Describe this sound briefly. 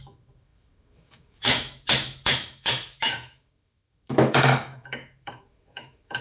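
Hammer blows on a large steel bolt used as a drift, driving the old wooden handle out of the eye of an axe head clamped in a vise.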